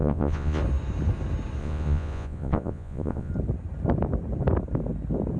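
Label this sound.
heavy machinery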